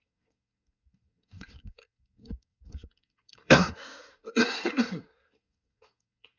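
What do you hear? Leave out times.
A person drinking water close to the microphone.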